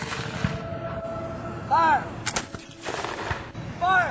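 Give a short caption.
Flintlock muskets firing: three pairs of sharp reports.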